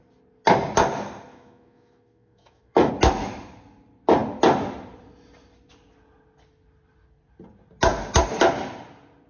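Steel hammer blows on the underside of a car's sheet-metal floor pan, knocking it up to make clearance for the driveshaft. About ten sharp strikes come mostly in quick pairs, with a triple near the end, and each leaves a short metallic ring.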